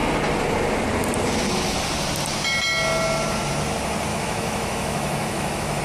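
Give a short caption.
Belt-driven reciprocating air compressors running steadily with a low hum.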